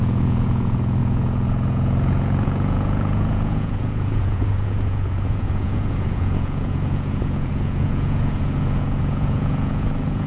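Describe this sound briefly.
Harley-Davidson Breakout's V-twin engine pulling the motorcycle up through the gears.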